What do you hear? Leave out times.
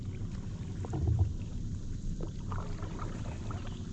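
Paddle strokes dipping and splashing in the water beside an inflatable paddleboard, with drips from the blade, over a steady low rumble.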